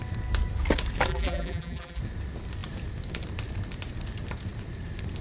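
Wood campfire burning, with scattered crackles and pops of the logs, a couple of sharper ones about a second in, over a low steady rumble.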